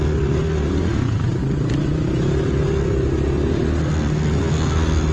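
Enduro motorcycle engine running, its pitch rising and falling with the throttle, coming in abruptly just after the start.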